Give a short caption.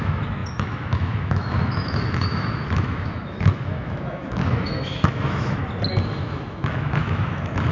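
Basketballs dribbled hard on a hardwood gym floor, many sharp bounces in quick succession, mixed with short high sneaker squeaks as players cut and change direction.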